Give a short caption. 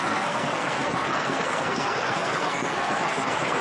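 Steady, unbroken rush of flowing water, like a stream or small waterfall spilling into a pool. A few faint, short, high-pitched trills come and go over it.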